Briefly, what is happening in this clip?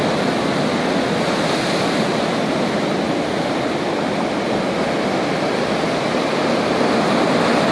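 Steady rush of choppy, foaming sea water.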